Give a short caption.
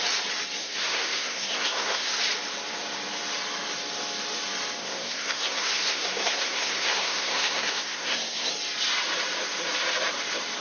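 Pressure washer spraying water in a steady hiss over the hum of its pump.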